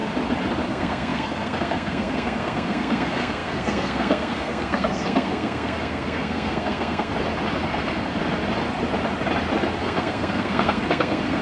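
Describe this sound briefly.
Two freight trains hauled by electric locomotives passing each other in opposite directions, a steady running noise of locomotives and wagons on the rails.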